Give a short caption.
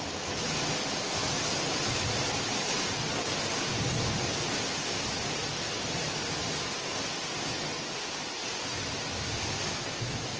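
Thermite mixture of aluminium powder and iron(III) oxide catching from its magnesium ribbon fuse and burning as a fountain of fire and sparks: a loud, steady hiss that starts suddenly and holds throughout.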